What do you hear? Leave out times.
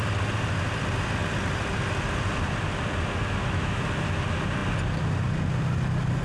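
A car driving along a road: a steady low rumble of engine and tyre noise that continues throughout.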